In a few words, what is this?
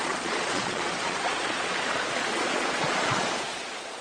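water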